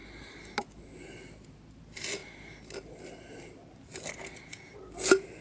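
Thin aluminium drink can, deformed by a firecracker blast, handled and turned over in the hand: scattered scrapes and crinkles of the metal, with a sharp click about half a second in and the loudest click near the end.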